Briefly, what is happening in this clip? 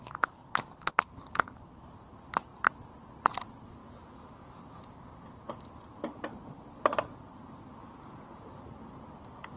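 Cannondale Prophet mountain bike rolling over paving: irregular sharp clicks and rattles, about twenty of them, over a steady hiss of tyres and wind.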